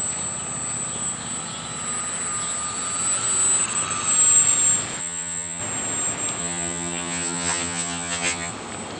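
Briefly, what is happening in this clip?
Radio-controlled Flatout Cap 580 model aerobatic plane flying.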